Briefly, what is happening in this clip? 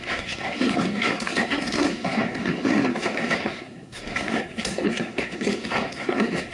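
Hands knotting the neck of an inflated orange latex balloon.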